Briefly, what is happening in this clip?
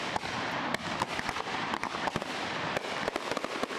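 Fireworks going off in a dense, unbroken run of rapid bangs and crackling.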